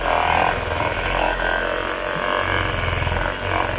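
Handheld percussive massage gun running against the shoulder, its motor giving a steady low buzz with a rapid, even hammering pulse.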